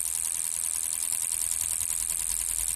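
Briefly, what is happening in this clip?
Fuel-injector test bench running a flow-equalisation test: the injectors pulse continuously and spray test fluid into the graduated cylinders. A steady high-pitched hiss sits over a low rumble.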